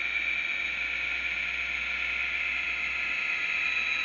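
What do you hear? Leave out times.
Diesel engine sound from the Digitrax sound decoder in an HO Athearn Ready To Roll SD40-2 model locomotive, played through its small onboard speaker: a steady turbocharger whine over the prime mover as the locomotive pulls away.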